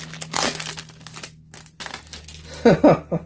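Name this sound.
foil wrapper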